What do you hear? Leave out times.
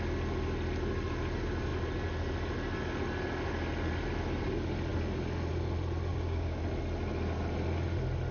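Kubota BX25 compact tractor's three-cylinder diesel engine running steadily while the front loader pushes a pile of brush and dirt, the engine note shifting a little as the load changes.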